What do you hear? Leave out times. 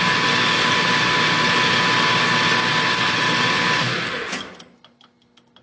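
Light clicks and taps of a drill bit being set.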